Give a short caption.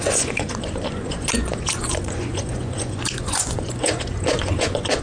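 Close-miked chewing of soft fried luchi with curry.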